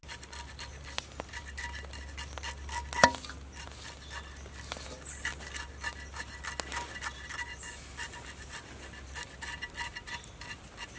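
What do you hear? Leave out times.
A knife blade scraping along a snake's scaly skin in a metal wok, in irregular runs of short rasping strokes.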